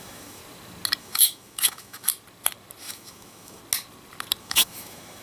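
Irregular light clicks and taps from handling a metal vape box mod while seating a silicone squonk bottle in it, about a dozen scattered sharp clicks.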